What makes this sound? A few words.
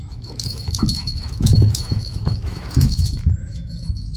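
dog tags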